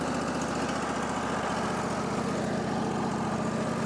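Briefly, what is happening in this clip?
Wood-Mizer LX150 portable bandsaw mill's engine running steadily at an even, loud level.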